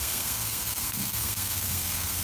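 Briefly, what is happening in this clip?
Chicken thighs sizzling on the grates of a gas barbecue grill: a steady hiss with a few faint crackles and a steady low rumble underneath.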